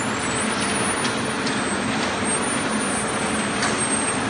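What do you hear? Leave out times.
Steel guardrail production-line machinery running with a steady motor hum, broken by irregular sharp metal clanks and bangs of the steel strip and the punching press.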